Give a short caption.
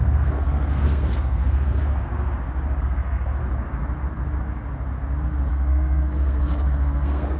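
Outdoor ambience.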